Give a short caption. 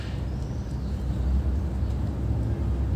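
Outdoor ambience.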